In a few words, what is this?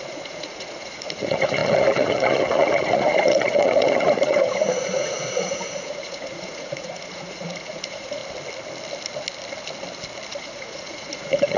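scuba bubbles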